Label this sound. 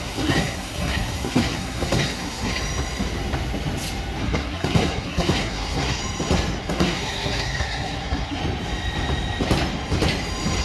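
train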